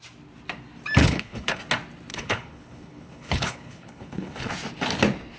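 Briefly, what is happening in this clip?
Metal storm door being unlatched and shoved open against deep snow. A series of sharp knocks, clicks and rattles comes from the latch and frame.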